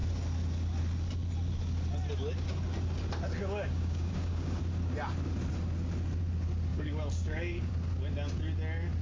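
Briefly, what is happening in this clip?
Twin-turbo Chevy Nova drag car making a pass down the road.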